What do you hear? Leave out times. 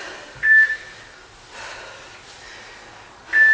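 A workout interval timer beeps: one short high beep.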